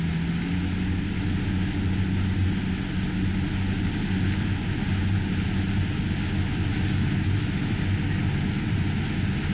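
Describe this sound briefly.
Motorboat engine running steadily under way, with water and wake rushing along the hull.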